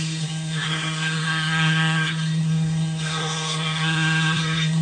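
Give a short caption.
Tormach 440 CNC mill cutting an aluminum part.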